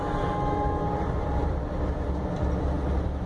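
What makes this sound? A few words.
bus horn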